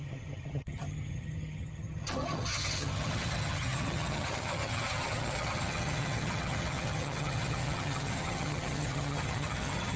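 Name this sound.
truck engine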